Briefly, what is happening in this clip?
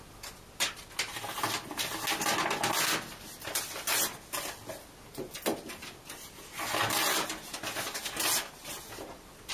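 Book pages being ripped out and torn in half.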